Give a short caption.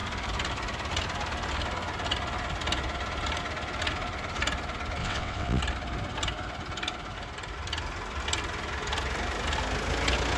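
Tractor diesel engines, a Massey Ferguson 375 among them, running hard under heavy load while towing a stuck, fully loaded sugarcane trolley, with a regular knocking beat.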